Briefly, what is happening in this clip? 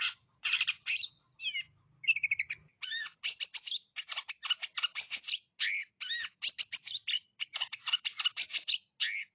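East Java long-tailed shrike (cendet) singing in full voice.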